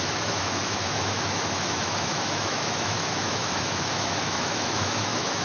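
Steady rush of water pouring down a small cascade into a shallow stream.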